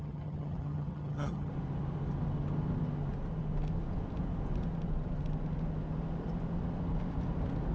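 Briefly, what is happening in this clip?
1997 Chevy Blazer's 4.3-litre V6 and road noise heard from inside the cab as the truck drives.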